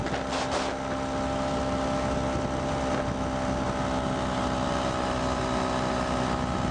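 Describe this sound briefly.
Vespa scooter engines running during a group ride.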